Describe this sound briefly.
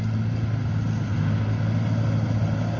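BMP-1 infantry fighting vehicle's UTD-20 V6 diesel engine running as the vehicle drives across muddy ground. The engine note shifts in pitch and grows louder as the vehicle comes closer.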